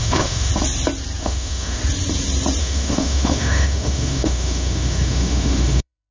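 Tomato-onion masala sizzling in hot oil in a metal pot while a slotted spatula stirs and scrapes it against the pot, with scattered clicks. The sound cuts off suddenly about five and a half seconds in.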